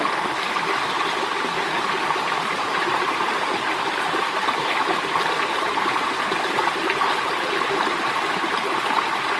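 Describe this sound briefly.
A steady, even rush of flowing water.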